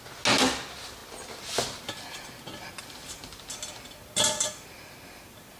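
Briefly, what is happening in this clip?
Wire cooling racks and metal cake pans clinking and clanking as cake layers are flipped out of the pans onto the racks.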